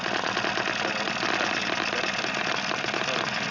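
A small outboard motor running steadily, driving a dinghy along, with a few faint ticks near the end.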